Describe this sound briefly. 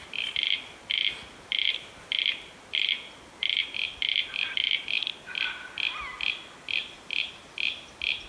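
Chorus of pond frogs calling.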